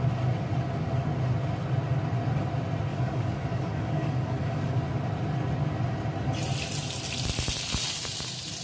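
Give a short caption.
A low steady hum.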